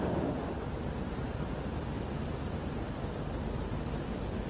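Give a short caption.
Dubai Fountain's water jets running and spray falling back onto the lake.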